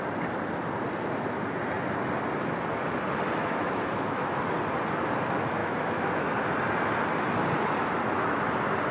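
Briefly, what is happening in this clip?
Distant city traffic noise: a steady rush that grows slowly louder.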